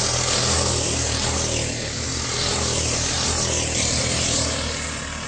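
Rental go-kart engines running on the circuit as karts drive past, loud and steady, easing off slightly near the end.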